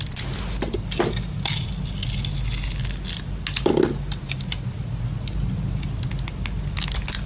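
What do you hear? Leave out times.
Snap-off utility knife blade cutting into bars of soap.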